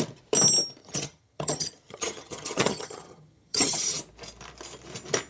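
Small loose metal parts clinking and rattling against each other as a hand rummages through a plastic parts bin, a few clinks ringing briefly. A short plastic-bag rustle comes about three and a half seconds in.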